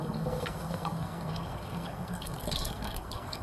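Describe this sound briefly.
Antifreeze coolant pouring steadily from a plastic jug into a motorcycle radiator's filler neck, with a few small clicks.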